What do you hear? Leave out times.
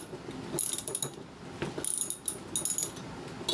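Socket ratchet wrench clicking in short runs as bolts on a motorcycle wheel hub are turned.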